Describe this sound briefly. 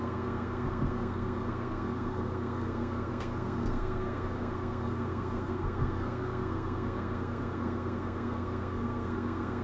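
Steady low electrical hum.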